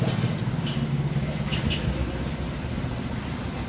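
A low, steady engine-like rumble, with a few faint clicks in the first two seconds.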